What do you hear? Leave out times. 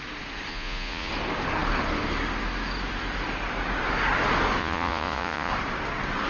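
Outdoor background noise that swells and fades in waves.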